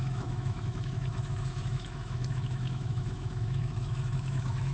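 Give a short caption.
Boat's outboard motor running at a steady speed, a constant low drone, with water washing along the hull.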